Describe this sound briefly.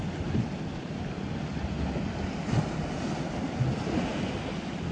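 Wind on the microphone over water lapping around a kayak, a steady rush with a few light knocks.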